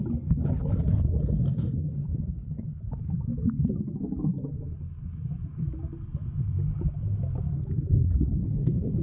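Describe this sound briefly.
Muffled underwater rumble and water movement picked up by a submerged camera beneath a boat's hull.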